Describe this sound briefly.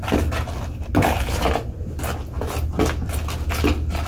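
Sticky glue-and-sand slime being kneaded by hand and stirred in plastic mixing bowls: an irregular run of soft squishing and scraping noises.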